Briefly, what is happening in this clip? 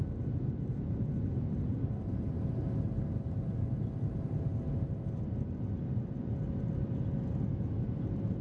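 Steady loud rumble of jet engines and airflow inside an airliner cabin over the wing, as the jet climbs after takeoff.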